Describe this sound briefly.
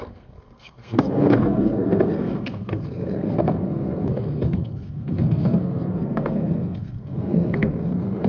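Skateboard wheels, on freshly oiled bearings, rolling across a half-pipe ramp.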